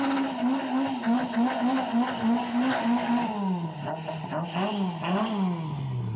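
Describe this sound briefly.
Mk1 Volkswagen Golf drag car's engine held at high revs during a burnout.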